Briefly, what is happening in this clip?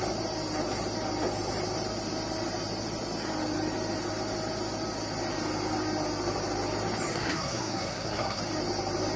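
JCB 3DX backhoe loader's diesel engine running steadily while its backhoe hydraulics dig and swing soil, with a few sharp clanks from the bucket and arm.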